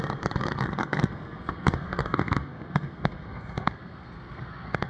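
Aerial fireworks bursting overhead: a dense, rapid run of sharp pops over constant crackling, thinning out in the middle and building again near the end.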